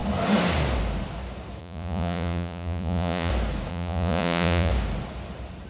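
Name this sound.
car engine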